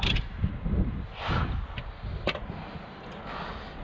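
Tool-handling noises: a few short, light clicks and knocks, with a brief rustle about one and a half seconds in, over a low rumble.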